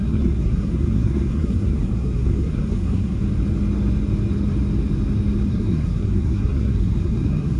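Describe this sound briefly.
Cabin noise of a Boeing 737-700 descending to land, heard from a window seat beside the engine: the steady drone of its CFM56-7B turbofan and rushing air, with a constant low hum.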